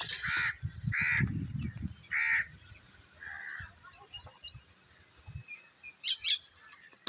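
A crow cawing four times in the first few seconds, with a low rumble under the first calls. Faint high chirps from a smaller bird follow around the middle.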